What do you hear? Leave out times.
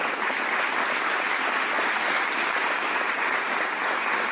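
Audience applauding.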